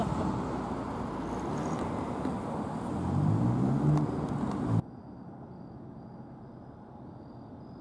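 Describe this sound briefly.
Cars driving over a railroad grade crossing one after another.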